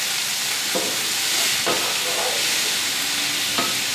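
Shredded zucchini and diced bell pepper sizzling steadily as they sauté in a nonstick skillet, stirred with a wooden spoon, with a few soft scrapes and taps of the spoon against the pan.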